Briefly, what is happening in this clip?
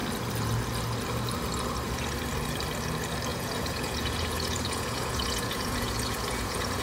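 Aquarium water running in a steady trickle.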